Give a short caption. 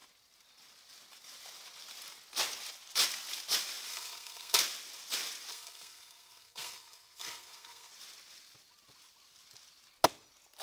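Machete chopping into a green banana stem.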